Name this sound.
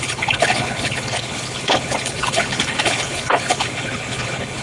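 dishes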